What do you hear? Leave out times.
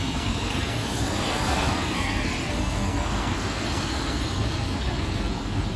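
Police vehicles, a police car and a police van, moving slowly past with engines running and tyre noise.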